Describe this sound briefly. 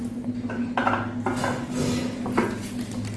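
Knocks and clinks of a Prestige Swachh gas stove's pan supports and burner parts being handled in their box, with plastic wrapping rustling.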